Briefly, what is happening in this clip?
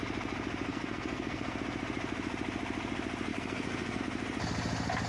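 Engine of a tractor-mounted water-well drilling rig running steadily while drill pipes are pulled.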